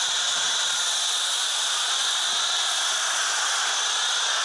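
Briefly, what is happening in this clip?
MTM PF22 foam cannon on a pressure washer spraying snow foam onto a car: a steady high hiss of the spray, with a few slight dips in level.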